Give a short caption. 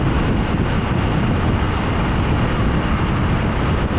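Steady, loud vehicle noise: an unbroken rumble with no changes in pitch or level.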